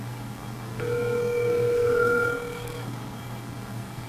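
Telephone ringback tone of an outgoing call, heard faintly from a phone: one steady ring about two seconds long, starting about a second in.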